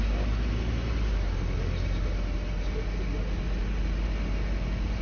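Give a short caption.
Scania Visionaire double-decker bus heard from inside its passenger saloon: the diesel engine's drone over steady road rumble, its pitch rising and falling several times as the bus speeds up and eases off.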